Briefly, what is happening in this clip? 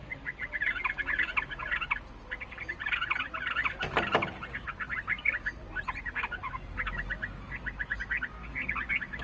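Red-vented bulbuls giving rapid chattering calls in repeated bursts, with a few sharp knocks in between.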